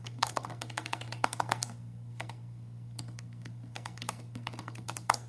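Typing on a laptop keyboard: a quick run of keystrokes, a pause of about a second, then slower, scattered keystrokes, over a steady low hum.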